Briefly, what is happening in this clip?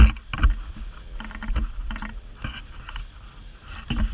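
Side-by-side UTV driving through a muddy creek bed: sharp knocks and jolts from the rough ride and water splashing, over the engine's low running sound.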